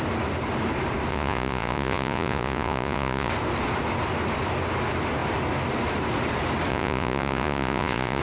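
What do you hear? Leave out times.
Victoria line Underground train heard from inside the carriage, picking up speed.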